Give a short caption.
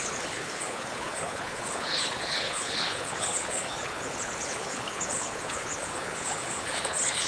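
Steady rush of running water and rain in a forest. Short, high, thin bird calls recur over it, with a few brief clusters of sharper chirps.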